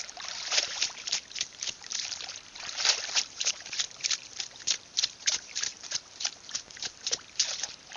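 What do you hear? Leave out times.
Shallow seawater sloshing and trickling as someone wades over a reef flat.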